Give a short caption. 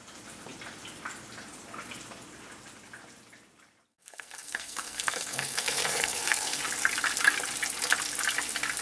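Panko-breaded fish cakes frying in hot oil in a pan, a steady sizzle.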